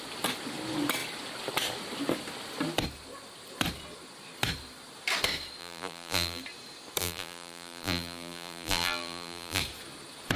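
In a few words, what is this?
hammering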